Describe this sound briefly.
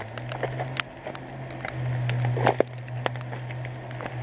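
Footsteps crunching through fallen branches and leaf litter, with twigs snapping and leaves brushing.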